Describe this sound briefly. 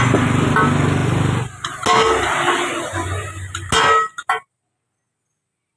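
Hammer blows on a steel drift, driving a new bush into the front-axle spindle housing of a John Deere 5055E tractor: about six heavy ringing clangs at irregular spacing.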